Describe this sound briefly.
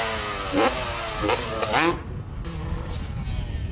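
Dirt bike engines revving at a motocross jump.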